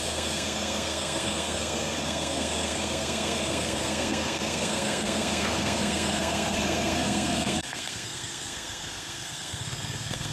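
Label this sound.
outdoor ambience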